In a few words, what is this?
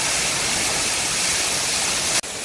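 rain and wind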